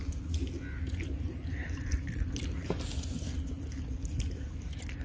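Children biting and chewing crispy french fries: irregular small crunches and clicks over a low rumble.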